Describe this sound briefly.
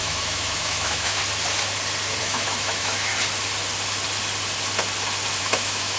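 Ripe plantain slices sizzling steadily in shallow hot oil in a metal pot.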